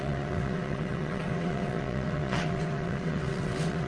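Steady electrical hum from equipment in a procedure room, made of several fixed tones, with a few faint clicks.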